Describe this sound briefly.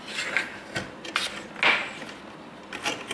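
Handling noises from setting up a paracord jig: irregular clicks of plastic side-release buckles and metal fittings, with paracord rubbing as it is worked and pulled. The clicks come in clusters with quiet stretches between.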